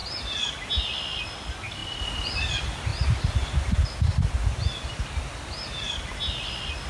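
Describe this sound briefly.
Small birds chirping and calling in short, repeated notes and brief trills.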